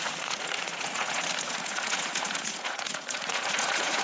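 Caramel corn being stirred and scooped with a red plastic scoop in a collection bin: a steady, dense crackling rattle of many small crisp pieces tumbling against each other and the scoop.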